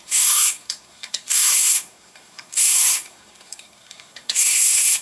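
Cordless power drill with a Phillips bit backing out four small screws from a plastic motor-controller cover: four short bursts of motor whine, the last a little longer.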